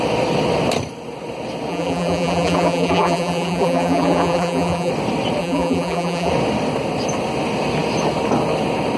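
Full-size SUV's engine running steadily at low revs as it is backed slowly up to a camper hitch, with a couple of light clicks about a half and two and a half seconds in.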